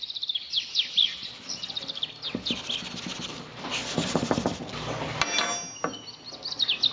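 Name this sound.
birds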